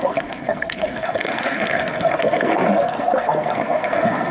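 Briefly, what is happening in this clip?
Water sloshing and gurgling around a snorkeler's camera as it swims along the reef, steady throughout with many small clicks scattered through it.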